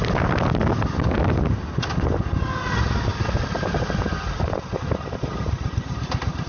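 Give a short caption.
2005 Suzuki Boulevard C50's 805cc V-twin engine.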